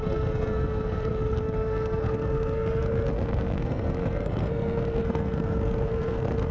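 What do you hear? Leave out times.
Yamaha R6 sport bike's inline-four engine at high revs under full throttle, recorded onboard.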